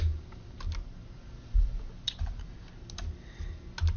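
A few scattered clicks of computer keys being pressed at a desk, mixed with soft low thumps; the loudest thump comes a little under two seconds in.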